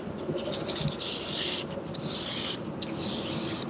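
Paper tissue rubbed along a metal palette knife to wipe off paint: three long, hissy wiping strokes about a second apart.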